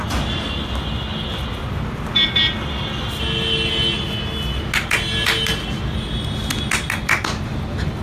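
Outdoor background of steady low rumbling with distant traffic and a few brief high tones. Two short clusters of sharp taps, about four and a half seconds in and again about two seconds later.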